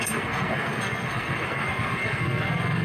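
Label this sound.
engine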